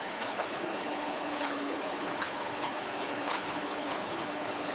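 Hydraulic riveting machine working on a vehicle chassis frame: a steady mechanical noise with a hum that comes in twice, plus a few light clicks.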